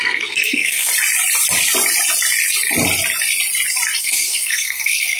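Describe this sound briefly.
Chicken pieces and small potatoes sizzling and bubbling in paprika sauce in a pan, a steady hiss with scattered small pops.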